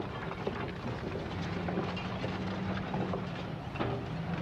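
Broken bricks and rubble clattering and tumbling onto a heap in a run of irregular knocks, over an engine running steadily underneath.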